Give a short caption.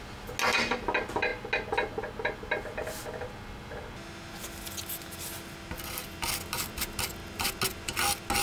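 Screwdriver turning rusty screws out of an antique Faraday electric fire bell's mechanism: runs of fast metallic clicking and scraping, with a few sharp clinks of metal parts knocking together.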